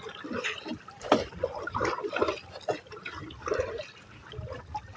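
Seawater sloshing and trickling against the side of a small outrigger boat as a pole is worked in the water, with a sharp knock about a second in.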